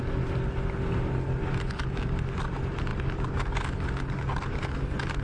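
Inflatable boat's outboard motor running steadily under way, with a steady low hum, and wind and water rushing past with scattered slaps against the hull.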